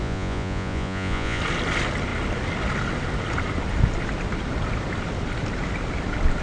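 Water rushing and splashing steadily along the hull of a Hobie sailing kayak under sail.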